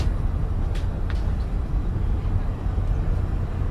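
Steady low rumble of an Airbus A380's passenger-cabin background noise, with three sharp clicks: one just after the start and two close together about a second in.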